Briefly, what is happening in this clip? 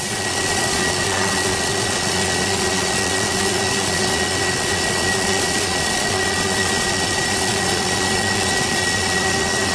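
Bütfering wide-belt sander running steadily: an even machine hum with several fixed whining tones over a noisy rush. Wooden boards are being fed through on its conveyor belt.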